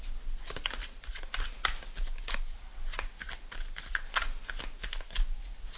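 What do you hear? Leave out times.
A tarot deck being shuffled by hand close to the microphone.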